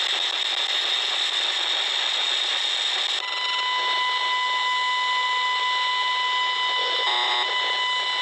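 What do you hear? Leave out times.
Esmog Spion field meter's loudspeaker giving a loud, steady hiss with a high steady tone that comes and goes. This is its audio rendering of the signal picked up at the open end of a TV antenna cable, which the owner takes for line pollution on the house wiring.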